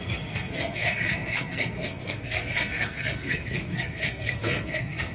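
Loaded BOBYN hopper wagons of a freight train rolling slowly along the track: a low rumble of wheels on rail with a steady, rapid rattle, about six a second.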